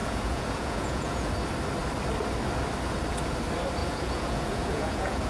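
Steady low rumble of a DB class 220 (V 200) twin-engined diesel-hydraulic locomotive idling at a distance while its train stands, with a few faint high chirps and small clicks.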